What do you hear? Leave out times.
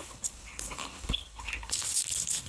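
Crinkling, scratchy rustle of a blue knitted plush toy being handled and tugged by Shih Tzu puppies, full of small crackles and clicks.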